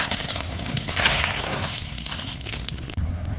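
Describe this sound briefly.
Pabda fish frying in hot oil in an iron wok: a steady, loud hiss of sizzling. The sizzle drops away suddenly and comes back louder several times.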